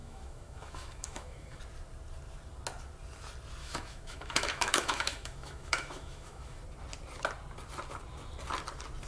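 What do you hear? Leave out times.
Plastic bag crinkling and rustling as it is handled.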